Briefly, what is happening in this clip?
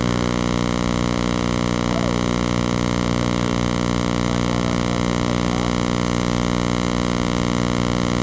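Steady, unchanging hum made of many stacked tones, with faint distant voices here and there.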